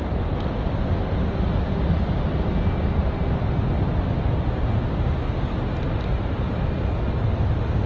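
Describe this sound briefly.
Jet airliner's engines at takeoff thrust, a steady rushing noise heard from the ground as the aircraft climbs away.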